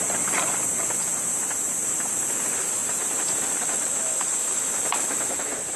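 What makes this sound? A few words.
kayak paddle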